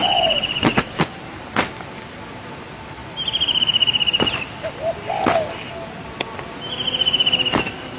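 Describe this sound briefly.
Spotted doves fighting.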